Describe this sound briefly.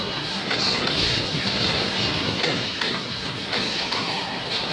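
Container freight train's loaded flat wagons rolling past close by: a steady rumble and clatter of steel wheels on the rails.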